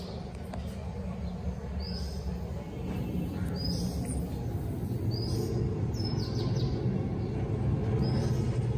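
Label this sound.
bird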